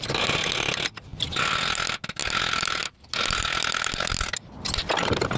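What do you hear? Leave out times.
Hammer planishing a wrought iron spoon bowl cold over a polished steel spoon stake.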